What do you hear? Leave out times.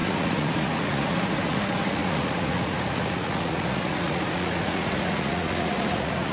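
Tractor engine running steadily as it tows a passenger trailer up a lane, heard from the trailer.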